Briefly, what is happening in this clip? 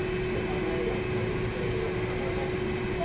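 Steady hum over a hiss, with one constant low tone: a kitchen fan or similar appliance running while a pot cooks.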